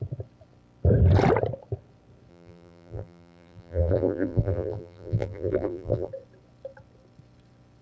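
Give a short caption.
Muffled water sounds around a submerged camera.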